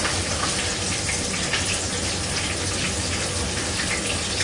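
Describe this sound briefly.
Steady, faint background hiss of room noise, with a few faint small sounds from handling and eating a sandwich.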